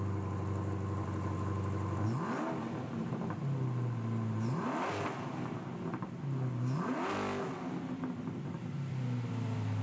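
Chevrolet C8 Corvette's V8 idling, then revved three times. Each rev climbs quickly and falls back, with the engine settling to idle near the end.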